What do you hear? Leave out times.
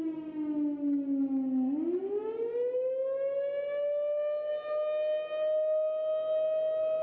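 Federal Signal Thunderbolt 1000 outdoor warning siren sounding a wail during a test.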